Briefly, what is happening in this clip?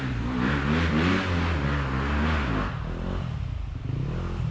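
Dirt bike engine running with the bike standing still, revved in repeated bursts.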